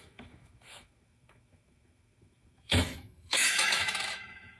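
A homemade spring-loaded launcher fires a nickel with a sharp snap, and about half a second later the coin strikes something and rings briefly as it settles.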